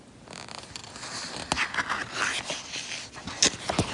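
Pages of a glossy picture book being handled and turned: paper rustling and sliding, with small ticks and a sharp click at the start.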